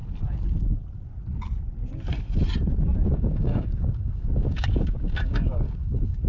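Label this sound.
shovel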